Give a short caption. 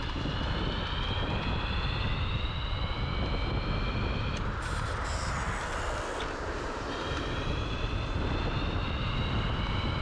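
Electric scooter motor whining as the scooter accelerates.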